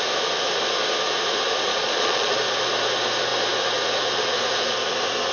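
Horizontal metal-cutting bandsaw running steadily, its blade sawing through 6061 aluminum round bar under a heavy flow of coolant. The blade is not aggressive enough for aluminum, so it cuts slowly.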